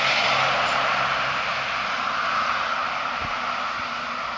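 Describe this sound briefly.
City bus passing close by.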